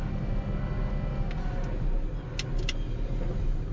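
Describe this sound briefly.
Volvo L60H wheel loader running under load while plowing snow.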